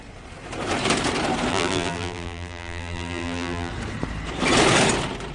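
Rolling steel shop shutter pulled down with a hooked pole, its metal slats rattling for a couple of seconds, with a small metallic ping just before. A louder rush of noise comes near the end.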